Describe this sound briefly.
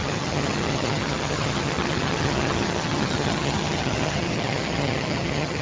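Granite Falls, a mountain creek cascading over granite slabs, rushing steadily.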